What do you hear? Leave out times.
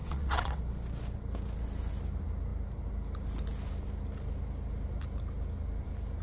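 Steady low rumble of a car's engine and road noise heard from inside the cabin, with a few light clicks and rustles now and then.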